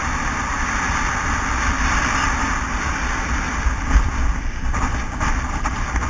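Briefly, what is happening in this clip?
Wind buffeting the microphone of a camera riding on a cyclocross bike, over the hiss of tyres rolling on pavement.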